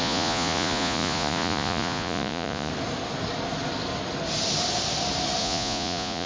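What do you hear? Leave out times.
Single-deck bus moving along a wet street: a steady noise of engine and tyres, with a thin whine that slowly rises in pitch.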